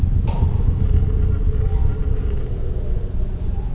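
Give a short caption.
Horror-film soundtrack: a loud, steady, low rumbling drone.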